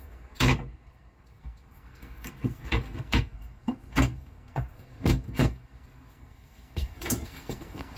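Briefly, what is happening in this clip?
Wooden cabinet doors in a motorhome being opened and shut by hand: a string of sharp knocks and latch clicks.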